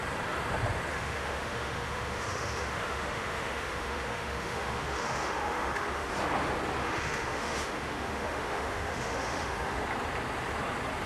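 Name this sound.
train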